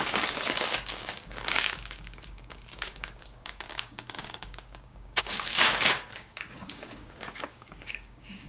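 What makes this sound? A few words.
crinkling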